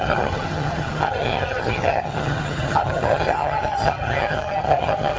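A man's speech into a handheld microphone, with a steady low rumble underneath.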